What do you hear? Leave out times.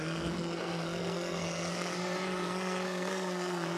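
Compact diesel pulling tractor's engine running flat out at steady high revs as it drags a weight-transfer sled.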